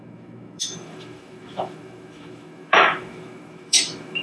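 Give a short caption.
A spoon clinking lightly against stemmed glass parfait dishes.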